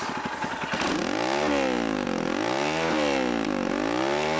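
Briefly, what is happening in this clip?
Speeder NSX 165R motorcycle engine and exhaust starting up and running loud.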